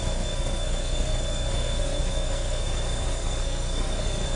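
Steady drone of an aerobatic airplane's engine and propeller, heard inside the cockpit, with a faint steady high whine over it.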